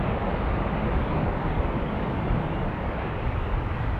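Four turbofan jet engines of a Boeing C-17 Globemaster III running as it rolls across the airfield, a steady rushing noise, with wind rumbling on the microphone.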